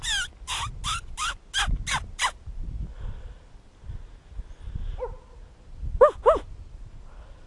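Coyote yipping: a quick run of about seven short yips, each falling in pitch, then after a pause a few more yelps, the last two the loudest.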